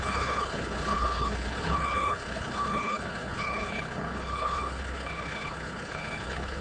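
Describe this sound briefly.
Backhoe loader's diesel engine running steadily.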